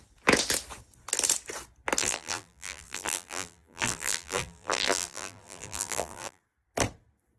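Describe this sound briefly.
A thick slime being squeezed, folded and poked with the fingers, giving a quick, irregular series of distinct crackling pops.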